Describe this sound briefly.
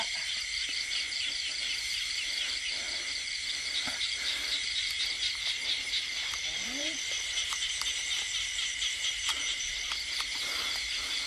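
Night chorus of insects and frogs: a steady high trilling.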